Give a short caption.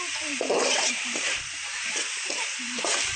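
Steel spatula stirring and scraping snails frying in masala in a steel kadai, with the oil sizzling steadily underneath. Several sharp metal-on-metal scrapes come through the stirring.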